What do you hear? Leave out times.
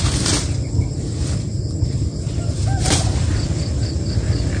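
A sickle slashing and dragging through dry sugarcane leaves while clearing out the cane.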